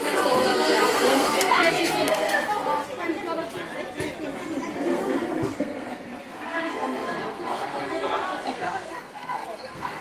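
Indistinct chatter of several people talking at once in a large, echoing indoor market hall, loudest in the first three seconds. A couple of light knocks sound in the middle.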